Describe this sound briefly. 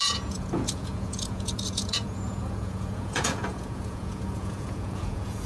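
Light clicks and clinks of a metal frying pan and a portable gas stove being handled.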